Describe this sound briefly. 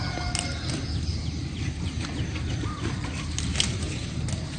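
A few faint sharp snaps as water spinach stems are picked by hand.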